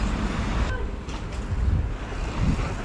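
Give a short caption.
Wind rushing over the microphone and tyre rumble from a mountain bike rolling over paving.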